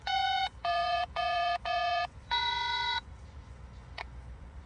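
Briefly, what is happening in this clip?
Touch-tone (DTMF) beeps over a railway scanner radio: seven short beeps of changing pitch in quick succession, a pause.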